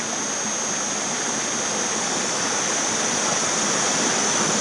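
Rain-swollen creek rushing steadily, a loud, even wash of moving water.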